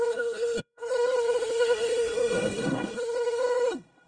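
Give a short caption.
The small electric motor of a miniature DIY tractor's mesh drum fan running with a steady high whine, with a few short rushing swells.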